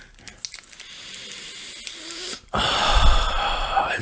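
A long, deep sniff through the nose, smelling a bar of Swiss chocolate held up to the face. After quiet, it starts suddenly near the end and is loud on the microphone.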